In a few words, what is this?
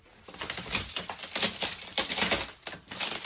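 hand tool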